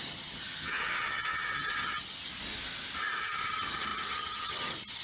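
Steam hissing from K-28 narrow-gauge steam locomotive No. 476 as it moves slowly past, in two long blasts: the first about a second in, the second about three seconds in and lasting to the end.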